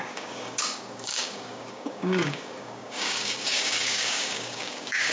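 A paper napkin crinkling and rustling as it is rubbed between the hands to wipe them, starting about halfway through. Before that there are a couple of sharp clicks.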